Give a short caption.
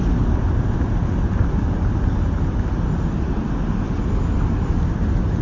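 Steady low rumbling outdoor background noise with no distinct event.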